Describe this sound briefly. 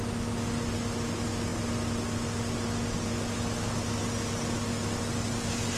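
Case IH 2388 Axial-Flow combine running steadily while harvesting corn: a constant machine drone with a steady hum.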